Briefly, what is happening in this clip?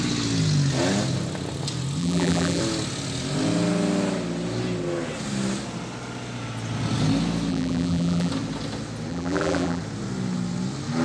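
Off-road 4x4 engine revving up and down over and over, its pitch rising and falling with each burst of throttle.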